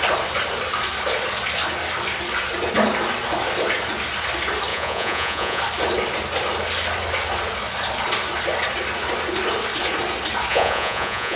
Hutnicza, Siemianowice Śląskie, Polen - sewer, water flow
former area of Huta Laura (Laurahütte), a huge steel and mining industry complex, which existed here for over 150y. Water flowing in sewer, in front of one of the remaining abandoned buildings.
(Sony PCM D50, DPA4060)